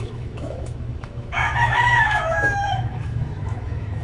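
A rooster crowing once, a call of about a second and a half that starts suddenly, holds, then falls in pitch at the end.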